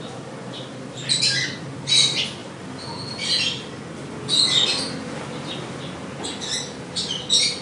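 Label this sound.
bird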